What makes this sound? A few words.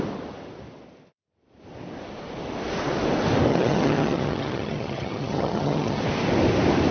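sea waves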